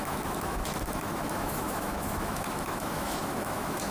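Light, irregular clicks and taps of a pen stylus on a tablet screen during handwriting.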